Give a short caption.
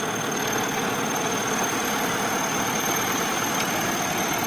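Caterpillar D7 crawler bulldozer's diesel engine running steadily as the dozer works.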